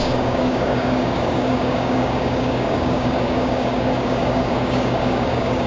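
Steady low machine hum with a constant drone, from running equipment in a convenience store.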